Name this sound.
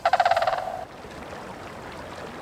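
crane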